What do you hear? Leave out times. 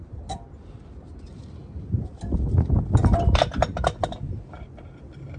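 Metal clinking and rattling of tools and brake parts being handled at a truck's front disc brake: a few single clicks.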